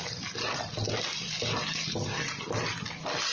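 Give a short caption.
Spice paste frying in hot cooking oil, with a steady sizzle and dense crackling. The oil is left over from frying egg-battered chicken and is foaming. The paste is being cooked down until dry.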